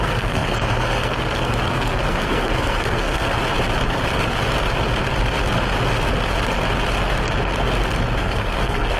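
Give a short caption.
A car driving slowly in heavy rain, heard from inside the cabin: a steady hiss of rain on the glass and body and tyres on the wet road, over a low engine hum.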